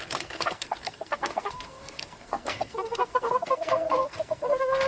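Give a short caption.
A mixed backyard chicken flock clucking and squawking as juvenile hens are put in with the older birds.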